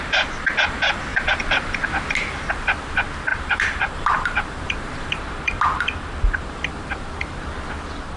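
A flock of birds calling, short calls in quick succession at first, then fewer and fainter as they fade away.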